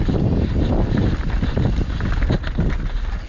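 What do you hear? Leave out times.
Mountain bike rolling fast down a dirt trail: wind buffets the camera microphone over a steady tyre rumble, with frequent knocks and rattles as the bike goes over bumps.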